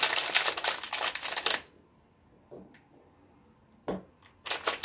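Plastic biscuit wrapper crinkling and rustling, stopping about two seconds in, followed by a few light taps and clicks near the end.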